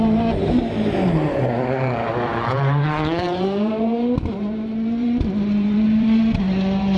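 Rally car engine at high revs. The revs drop sharply, as when braking and downshifting into a bend, then climb again as the car accelerates away, with a couple of sharp cracks and stepped changes in pitch.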